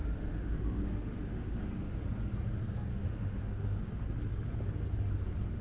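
An engine running steadily, giving a low, even hum with no change in pitch.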